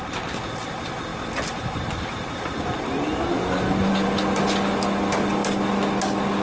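A machine's motor winds up in pitch about halfway through, then holds a steady low hum over a background of machinery noise. A few sharp clicks sound near the end.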